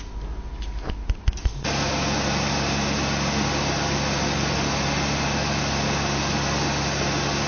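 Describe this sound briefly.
Kärcher HD 7/11 high-pressure washer running steadily under load, its pump holding about 110 bar: a steady hum with an even hiss.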